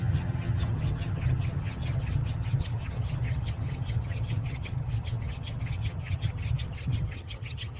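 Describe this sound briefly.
Hand-drill friction fire: an elderberry spindle twirled fast between the palms, its tip grinding into a cottonwood baseboard in a quick even rhythm of wood-on-wood rubbing.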